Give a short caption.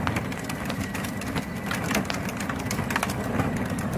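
Electric ride-on Polaris RZR 900 toy car driving on pavement: its hard plastic wheels crunch and crackle over grit, with a faint steady whine from its electric drive motor.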